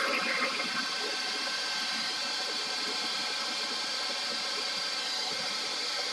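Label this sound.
hairdryer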